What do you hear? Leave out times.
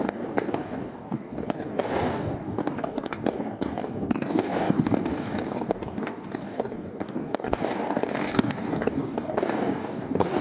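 Many fireworks and firecrackers going off at once in a dense, unbroken crackle of bangs and pops.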